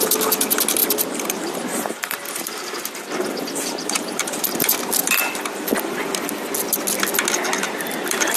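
Hand ratchet and socket clicking on a motorcycle's footpeg-bracket bolts, with light irregular metal clinks as the aluminium bracket and tools are handled.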